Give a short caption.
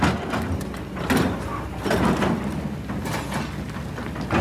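Hydraulic excavator running steadily under a series of irregular scraping bursts, about eight in all, as its bucket works a large boulder and loose rock and dirt against the pit wall.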